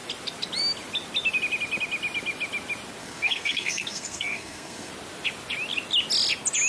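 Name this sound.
dog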